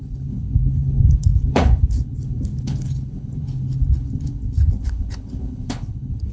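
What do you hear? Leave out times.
Knife and fish knocking and tapping on a wooden cutting board as a barracuda is handled and cut open.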